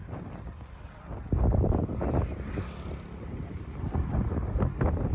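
Wind buffeting the phone's microphone in irregular rumbling gusts, louder from about one and a half seconds in.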